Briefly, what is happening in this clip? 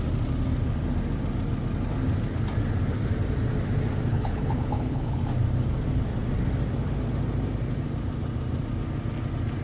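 Steady low rumble of a motor vehicle engine running.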